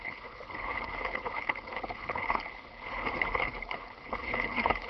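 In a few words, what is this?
kayak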